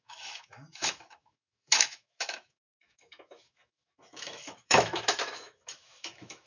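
Irregular clatters and knocks of hand tools being handled and rummaged through, the loudest about four and a half seconds in, while a hand tool is sought to knock out a stuck tapered pin.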